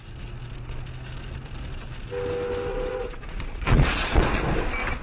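Road noise from a car on a snowy road, a car horn sounding for about a second, then a loud crash about four seconds in as the car skids round.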